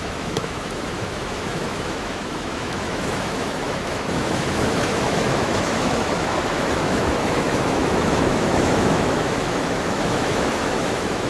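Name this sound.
ocean waves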